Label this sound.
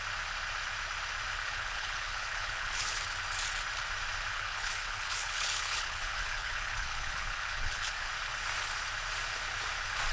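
canvas awning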